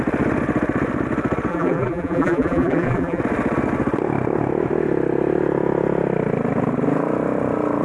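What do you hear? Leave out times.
Honda CRF450 dirt bike's single-cylinder four-stroke engine riding along a rough dirt track, the throttle opening and closing so the engine note rises and falls again and again.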